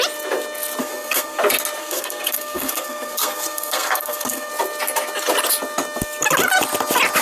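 Irregular metallic clicks, clinks and knocks of gloved hands and a wrench working a stuck valve on a stopped marine diesel engine, busier near the end, over a steady background hum.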